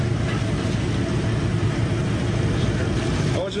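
A deep, steady machine drone that cuts off suddenly about three and a half seconds in.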